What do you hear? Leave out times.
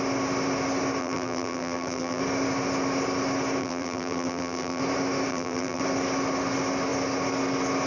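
Steady mechanical hum of a metal lathe's drive motor running, with a constant low tone and no change in level.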